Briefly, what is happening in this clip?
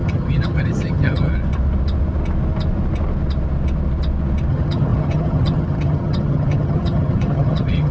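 Steady drone of a Mercedes-Benz Atego 3030 truck's diesel engine and road noise heard inside the cab while cruising at highway speed.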